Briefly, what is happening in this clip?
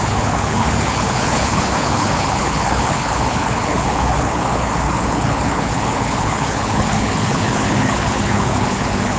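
Steady road-traffic noise.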